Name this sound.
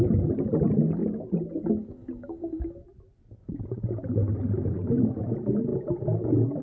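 waves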